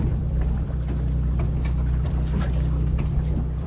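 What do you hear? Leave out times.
Boat engine running steadily.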